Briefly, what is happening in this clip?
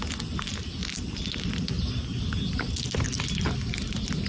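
Fresh wax honeycomb crushed and squeezed in a bare hand: irregular sticky crackling and tearing of the wax cells, with a few louder crackles along the way.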